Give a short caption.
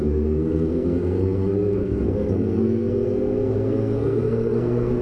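Sport-bike engine running under way, heard from the rider's seat.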